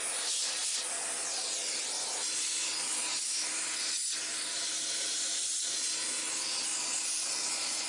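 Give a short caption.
A vacuum cleaner with a narrow crevice tool runs steadily with a constant hum and rush of air, sucking dust out of the inside of a desktop computer case.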